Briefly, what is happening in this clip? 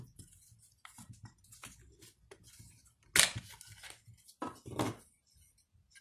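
Hard plastic parts of a vegetable slicer set clicking and knocking together as they are handled and fitted, with about five louder knocks among lighter taps.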